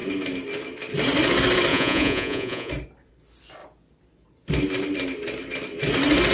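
Industrial sewing machine stitching lining to blouse fabric in two runs, speeding up and slowing down, with a short pause about three seconds in.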